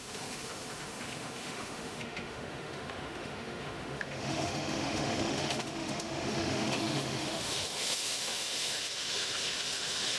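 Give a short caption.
Chunks of grouper deep-frying in a commercial fryer, the hot oil bubbling and crackling steadily. Later the sizzle changes as sliced aromatics fry in a wok.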